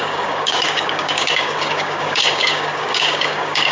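A metal spoon clinking and scraping against a steel mixer-grinder jar while scooping thick ground masala paste into a steel pan: scattered light clinks, irregularly spaced, over a low steady hum.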